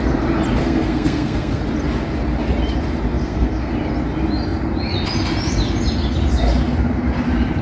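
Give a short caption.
Police helicopter flying past at a distance.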